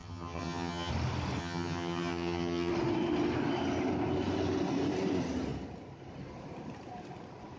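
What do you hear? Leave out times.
Busy city street traffic: cars and motor scooters running past.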